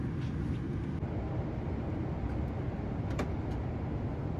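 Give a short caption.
Airliner cabin noise.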